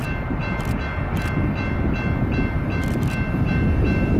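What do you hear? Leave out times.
A BNSF train passing close by.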